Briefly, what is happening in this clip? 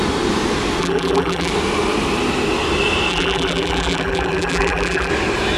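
Hyderabad Metro train running through the station: steady running and rail noise, with electric whines that glide up and down in pitch.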